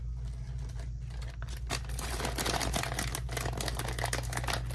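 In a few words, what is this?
foil bag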